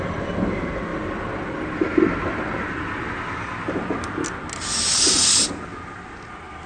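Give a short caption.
A pickup truck door is opened and gear is handled, making a string of clicks and knocks over a steady rumble of road traffic.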